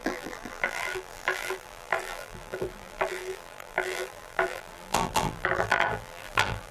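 Diced vegetables being stirred and scraped around a cooking pot: a string of short scraping strokes about twice a second, with a few heavier strokes near the end.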